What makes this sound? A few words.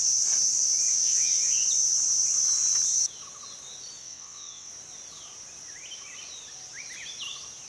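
gunshot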